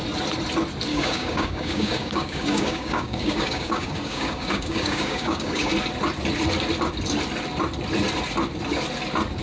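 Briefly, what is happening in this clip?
Top-loading washing machine running a wash with a load of whites: water churning and swishing in the drum.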